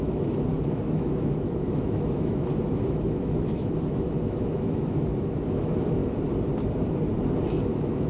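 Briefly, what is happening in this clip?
Steady cabin roar of an Airbus A320-232 in flight, heard from inside the cabin: airflow over the fuselage and the IAE V2500 engines blend into a deep, even rumble, with a few faint clicks.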